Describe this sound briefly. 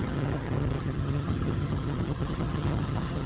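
Steady engine running and wind rumble on the microphone from a vehicle on the move.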